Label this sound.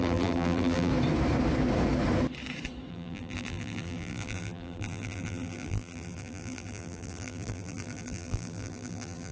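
welding arc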